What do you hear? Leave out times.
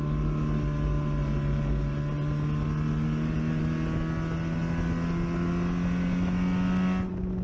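Four-cylinder dirt-track race car's engine heard from inside the cockpit, running hard at high revs.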